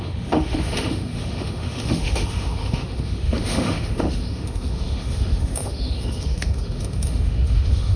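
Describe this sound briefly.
Scattered soft scrapes and crackles of loose soil as a red-footed tortoise shifts its hind legs in its egg-laying nest hole, over a steady low rumble.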